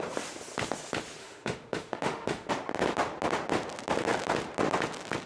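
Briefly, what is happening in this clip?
Geisha-Rubro Commander 110-shot compound firework battery firing in rapid succession.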